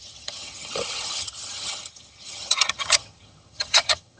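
Lee-Enfield No.4 Mk2 rifle being loaded by hand, .303 British rounds pressed one at a time into its magazine: a cluster of metallic clicks about three seconds in and a sharp click at about four seconds, over soft rustling.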